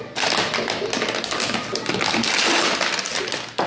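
Handling noise: a rapid run of taps, clicks and crinkles as sterilization pouches and steel dental instruments are moved about on a table.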